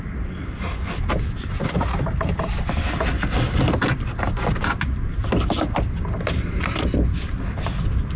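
Irregular clicks and knocks of hands handling a newly fitted car battery's terminal and top under the hood, the sharpest knock a little past halfway, over a low steady rumble.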